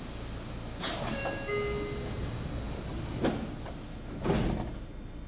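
Tokyu 9000-series train's sliding passenger doors closing: a falling hiss with a few brief steady tones about half a second in, a knock about three seconds in, then a heavier thud as the doors shut about four seconds in. A steady low hum runs underneath.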